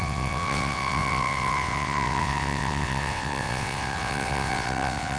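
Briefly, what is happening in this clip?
A siren winds up to one high tone, holds it.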